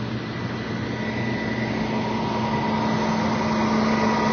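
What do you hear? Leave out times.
Steady drone of big emergency trucks' engines idling.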